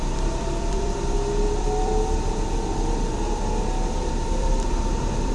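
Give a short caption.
Cab of an X60 (Alstom Coradia Nordic) electric commuter train pulling away from a station: the electric traction motors whine in several tones that rise slowly in pitch as the train gathers speed, over a steady running rumble and a constant high tone.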